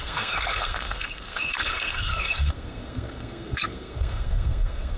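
Wild birds calling: a run of short, arching chirps over the first half, then one more sharp call near the end.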